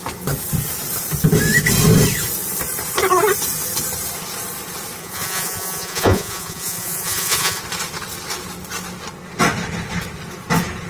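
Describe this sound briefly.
Hand tools knocking, scraping and clattering on a tiled floor and a ceramic squat toilet during plumbing work. Sharp knocks are scattered irregularly throughout.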